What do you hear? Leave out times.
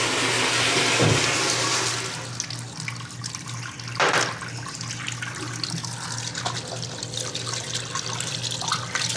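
Bathroom water.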